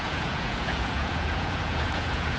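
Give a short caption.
Steady outdoor street noise: a low rumble like distant traffic under an even hiss.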